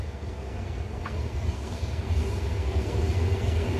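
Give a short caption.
Old PKP class EN57 electric multiple unit pulling into a station platform: wheels rumbling on the rails with a motor hum.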